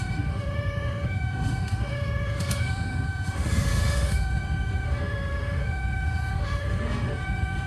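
Railway level-crossing warning siren sounding continuously, alternating between two pitches about every three quarters of a second. Under it is a steady low rumble from the waiting motorbikes.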